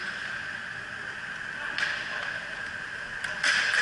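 Inline hockey play with a steady hiss throughout. There is a sharp clack about two seconds in and a quick run of louder clacks near the end, from sticks and puck as two players battle for the puck by the boards.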